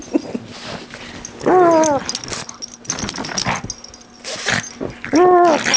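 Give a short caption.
A pug mauling a plush toy: rustling and scuffling of the toy against the couch.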